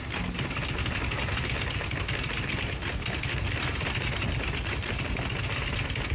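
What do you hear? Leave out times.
Manual typewriter being typed on in a quick, dense run of keystrokes.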